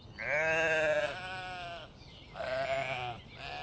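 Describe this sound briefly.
Sheep bleating repeatedly.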